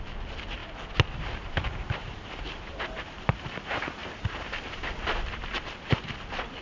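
Futnet ball being kicked and bouncing on a hard asphalt court during a rally, heard as sharp irregular knocks about once a second, along with players' footsteps.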